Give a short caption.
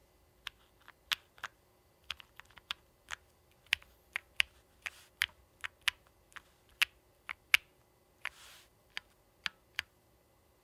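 KBDfans Tiger 80 mechanical keyboard (aluminium case, polycarbonate plate, leaf-spring mount) being typed on slowly, one key at a time.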